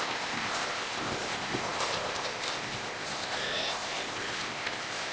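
Steady seaside hiss of waves and light rain, with a few faint ticks.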